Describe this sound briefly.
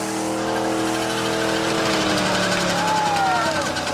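Car engine held at high revs through a tyre-smoking burnout, with the tyres spinning against the pavement.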